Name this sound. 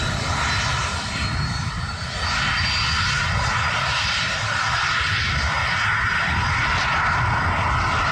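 jet engine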